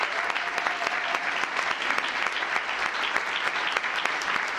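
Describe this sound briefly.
Audience breaking into applause all at once and keeping up dense, steady clapping, with a voice or two faintly among it.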